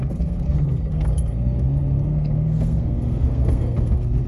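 Vehicle engine running while driving over a gravel road, heard from inside the cabin. The engine note shifts in the first second, then holds steady, with a light jangling rattle of loose items.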